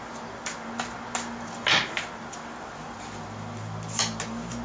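A deck of oracle cards being shuffled by hand: a run of short card slaps and flicks, the loudest about two seconds in and another just after four seconds.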